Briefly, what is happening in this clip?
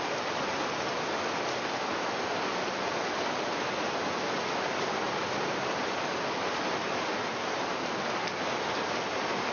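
Heavy rain pouring down, a steady, even hiss of a downpour that holds at the same strength throughout.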